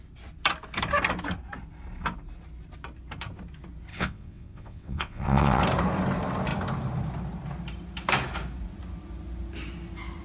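Clicks and knocks of a cruise ship cabin's sliding balcony door, over a steady low rumble. About halfway through a loud rushing noise swells and slowly fades, with one more knock near the end of it.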